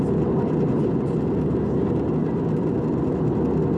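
Jet airliner cabin noise in flight: the steady, deep rushing sound of the engines and airflow heard from a window seat, even throughout.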